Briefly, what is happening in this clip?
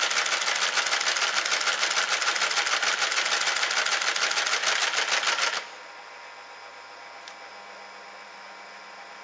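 Siemens T37i teleprinter. Its motor starts up and hums steadily.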